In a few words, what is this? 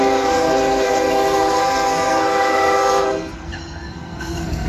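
train horn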